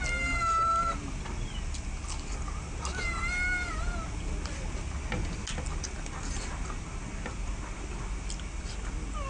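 A cat meowing three times, each call about a second long: once near the start, once about three seconds in, and once near the end. A few sharp clicks fall between the calls, the loudest about five and a half seconds in.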